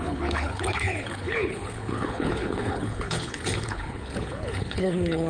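Several voices calling and shouting across an outdoor ball hockey rink during play, overlapping throughout, with a few sharp clacks.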